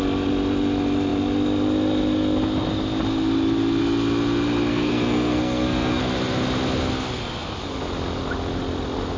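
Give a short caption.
Vehicle engine pulling along a rough dirt track.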